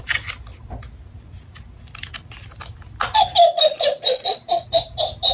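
Halloween witch-and-cauldron decoration cackling, a string of evenly spaced 'ha-ha' pulses about four a second that starts about two and a half seconds in, after a few faint handling clicks.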